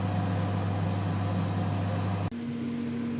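Steady electric hum of a running oven, with its fan. About two and a half seconds in it cuts off abruptly and a different steady hum with a higher tone takes over.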